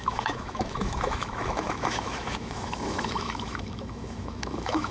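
A hooked stocked trout splashing at the surface beside the boat as it is brought to the landing net, with irregular splashes and knocks of water against the hull.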